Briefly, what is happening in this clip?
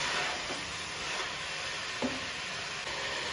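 Marinated chicken sizzling steadily as it fries in an open pressure cooker, with a few scrapes as it is stirred.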